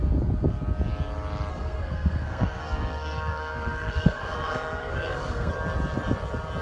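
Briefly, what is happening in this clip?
Large radio-controlled model warbird's engine and propeller droning overhead, the pitch slowly rising and falling as it flies its passes.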